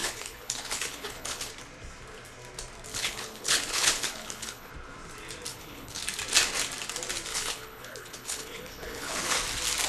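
Foil Donruss Optic retail card-pack wrappers crinkling in irregular bursts as packs are torn open and handled, with the longest stretch of crinkling near the end.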